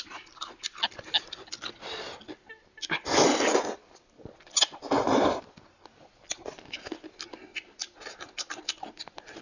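A person slurping twice from a bowl of hot-and-sour noodles (suan la fen), about two and a half and four and a half seconds in. Around the slurps comes chewing, with many small wet clicking mouth sounds.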